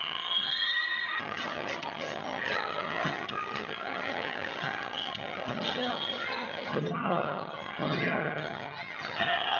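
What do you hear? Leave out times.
Spectators and players talking and shouting in a large roofed court, their voices echoing, with a basketball bouncing on the court floor during play.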